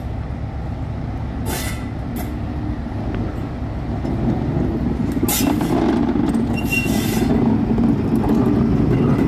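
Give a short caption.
Class 47 diesel locomotive's Sulzer V12 engine working as the loco approaches, growing steadily louder as it comes close.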